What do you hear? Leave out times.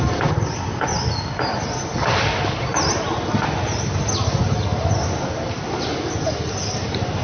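Outdoor ambience: many short, high chirping calls repeat throughout over a low rumble.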